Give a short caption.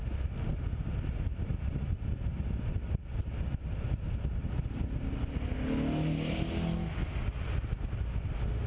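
Classic 1970s Opel cars on the move, heard from a camera mounted on the outside of one car: a steady low rumble of engine, wind and tyres.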